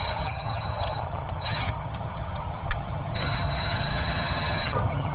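Cordless drill/driver running in short bursts as it drives the terminal screws on a well pump pressure switch: a steady high motor whine that starts and stops sharply three times, the middle burst very brief.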